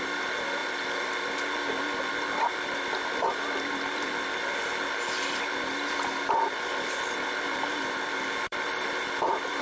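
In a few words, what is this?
underwater pool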